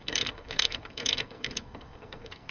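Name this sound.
ratchet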